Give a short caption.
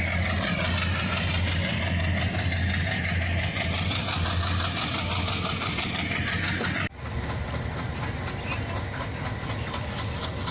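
A passenger train's engine running steadily while the train stands at a station.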